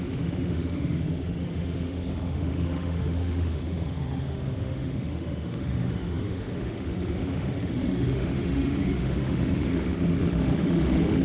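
Low, steady background rumble with a faint hum, growing slightly louder toward the end.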